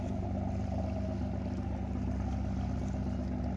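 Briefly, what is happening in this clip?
Diesel engines of the express passenger launch Soberanna running under way, a steady low drone.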